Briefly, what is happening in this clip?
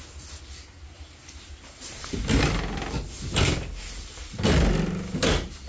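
Pantry cabinet doors being pulled open.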